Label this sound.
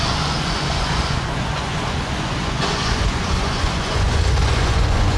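ambient noise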